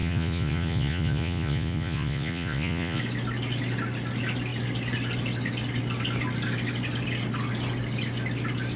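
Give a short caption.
Aquarium water dripping and bubbling lightly over a steady low hum from a running filter.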